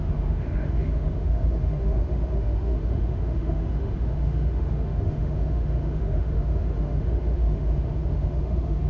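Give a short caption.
Miami Metrorail train running along its elevated track, heard from inside the front cab: a steady low rumble of wheels on rail with a steady hum over it.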